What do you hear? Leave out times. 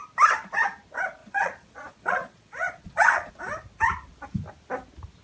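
Two-week-old puppy crying.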